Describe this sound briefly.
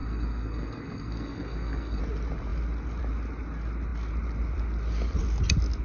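Steady low rumble of a ride on the 1980 CTEC Sunrise chairlift, with wind on the microphone.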